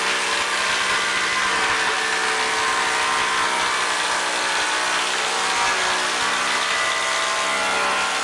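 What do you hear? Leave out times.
Electric thickness planer running steadily, its cutter head whining as wooden planks are fed through and planed, the pitch shifting a few times as boards go through.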